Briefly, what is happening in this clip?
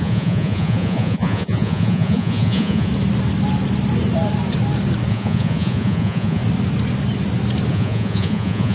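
Insects chirping in a steady, high-pitched drone.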